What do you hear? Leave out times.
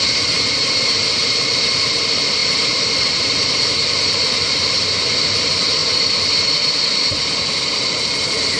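Yak-42 airliner's three rear-mounted Lotarev D-36 turbofans at takeoff thrust, heard from inside the cabin.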